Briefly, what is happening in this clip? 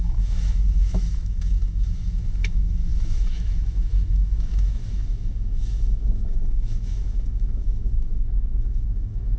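Steady low rumble inside a moving cable-car cabin, with a few brief hissing swells.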